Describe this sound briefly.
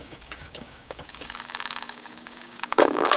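Shop rag rubbing and scrubbing the metal end bell and stator of an old electric motor, an irregular scraping and swishing.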